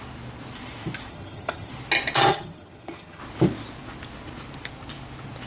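Handling noises of paper crafting: a handful of short clicks and taps as small card pieces and a metal-tipped piercing tool are handled on a cutting mat, the loudest about two and a half seconds in.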